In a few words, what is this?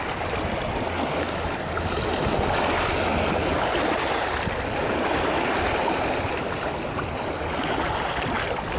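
river water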